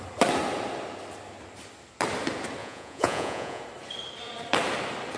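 Badminton rackets striking a shuttlecock during a rally: four sharp hits about one to two seconds apart, each echoing through a large hall.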